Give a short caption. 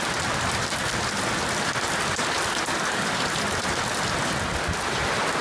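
Heavy, steady rain from a winter downpour.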